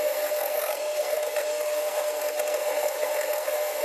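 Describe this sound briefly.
A gouge cutting into an ash log spinning on a 1970s Coronet wood lathe: a continuous scraping of the tool against the wood over the steady hum of the lathe. The log is being roughed down and its bark taken off.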